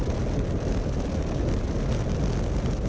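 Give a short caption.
Steady, loud low rush of wind and road noise on the microphone of a camera riding on a moving motorcycle, unchanging throughout.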